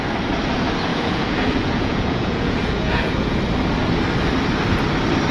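Tow truck engine running steadily while the truck creeps forward, towing a car on its wheel lift.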